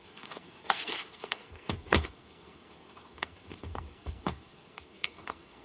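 Handling noise from an Acer Aspire 5552G laptop's plastic case: a string of sharp clicks and knocks with a short sliding rustle about a second in, as the laptop is turned over on a table and its lid is opened.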